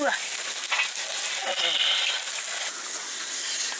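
Buffalo meat on iron skewers sizzling over glowing charcoal, a steady hiss with a sharp crackle about a second in.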